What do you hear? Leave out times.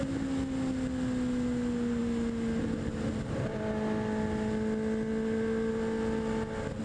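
Honda Hornet 600's inline-four engine cruising at highway speed, about 120 km/h, with heavy wind rush on a helmet-mounted camera.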